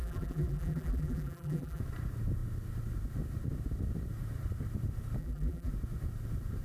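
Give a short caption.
Kawasaki Versys 650 parallel-twin engine running at a steady road speed, mixed with low, gusty wind buffeting on the microphone.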